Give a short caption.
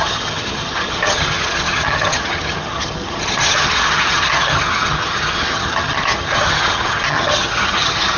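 Blueberries in sugar and lemon juice cooking in a small saucepan: a faint sizzle, with scattered sharp taps and scrapes of a spatula stirring against the pan.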